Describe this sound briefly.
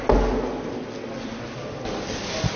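Scattered light knocks and taps.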